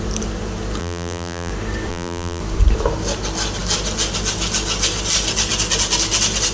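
Flour being rubbed by hand through a fine wire-mesh sieve: a fast, scratchy rasping that starts about two and a half seconds in and stops shortly before the end.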